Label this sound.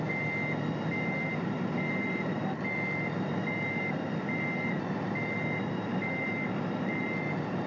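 reversing alarm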